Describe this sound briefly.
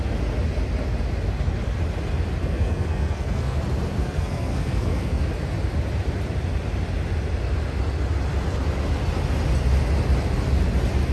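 Norfolk Southern freight train's cars rolling past, a steady rumble and clatter of steel wheels on rail.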